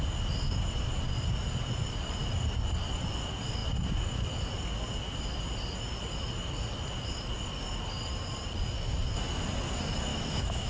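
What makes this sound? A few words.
insects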